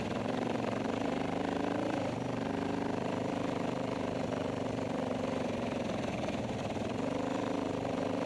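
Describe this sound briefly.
Off-road motorcycle engine running at low trail speed, its pitch rising and falling as the throttle is worked over rough, rocky ground.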